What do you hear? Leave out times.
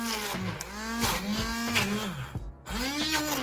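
Electric blender puréeing fruit.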